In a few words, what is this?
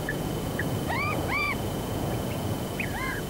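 bird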